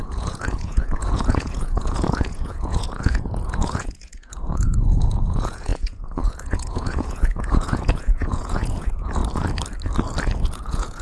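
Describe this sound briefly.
Hands rubbing and cupping the silicone ears of a binaural ear-shaped microphone in an oil-massage motion, giving close, crackly friction sounds in repeated strokes.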